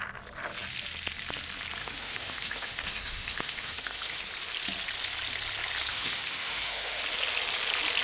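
Cut green beans frying in hot oil in a large aluminium kadhai: a dense sizzle that starts about half a second in as the beans hit the oil and grows slowly louder, with the beans stirred by a wire skimmer.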